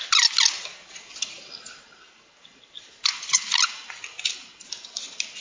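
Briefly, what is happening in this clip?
Cotton swab scrubbing dust off the blades of an HP Notebook 15 laptop's cooling fan. Irregular bursts of rubbing, clicks and short squeaks, with brief pauses between strokes.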